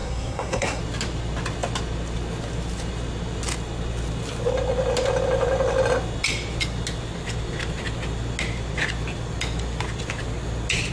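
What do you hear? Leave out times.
Two metal ice cream spades clinking and scraping on a frozen granite slab as ice cream and chocolate syrup are chopped and folded together.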